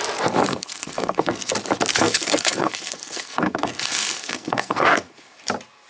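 Close handling noise: cardboard rustling and scraping against the microphone as the camera is set down by a cardboard model-kit box. It stops about five seconds in, with one short rustle a little later.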